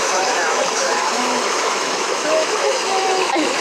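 Steady rush of running water from the penguin pool, with faint voices in the background and a few short clicks near the end.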